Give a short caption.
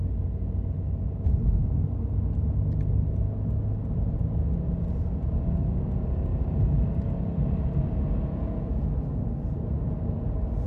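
Toyota 86's 2.0-litre flat-four engine and tyre rumble heard inside the cabin as the car pulls onto the expressway.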